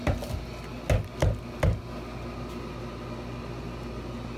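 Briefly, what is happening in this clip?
Bissell PowerForce Helix bagless upright vacuum running on carpet.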